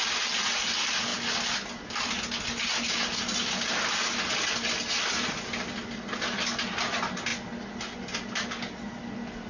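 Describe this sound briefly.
Kitchen handling noise.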